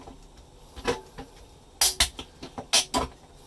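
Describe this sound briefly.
A hand tool cutting the metal ceiling backing through a downlight hole, reached in by hand.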